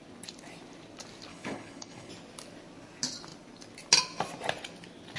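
Forks clicking and scraping lightly against instant-noodle bowls during eating: a few scattered soft taps, with a small cluster about four seconds in.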